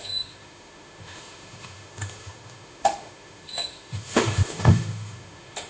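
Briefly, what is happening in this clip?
Multimeter test probes tapping and clicking against a switch-mode power supply's circuit board and component leads.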